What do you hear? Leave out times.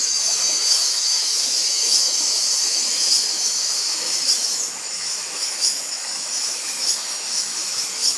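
A steady, high-pitched chorus of insects calling, with irregular short pulses.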